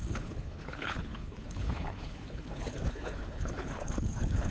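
Wind buffeting the microphone in a loud low rumble, with sea water washing against the breakwater rocks.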